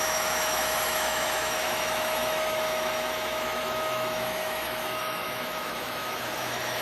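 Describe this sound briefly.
Kenmore Intuition bagless upright vacuum cleaner (Panasonic-built cyclonic model) running on carpet: a steady motor and airflow noise with a high whine. Its level swells and eases slowly as it is pushed about.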